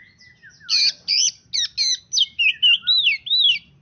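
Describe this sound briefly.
Male Oriental magpie-robin singing.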